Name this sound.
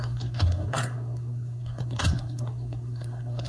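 wood carving tool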